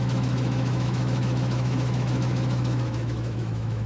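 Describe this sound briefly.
Massey Ferguson tractor's diesel engine running steadily at raised speed while driving with a straw reaper hitched on.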